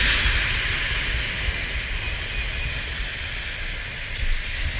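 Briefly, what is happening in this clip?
Small waves breaking and washing up a shingle beach.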